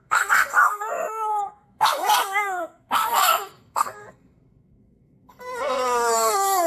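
French bulldog puppy howling: several short howls in quick succession, then after a brief pause one longer howl that slides down in pitch near the end.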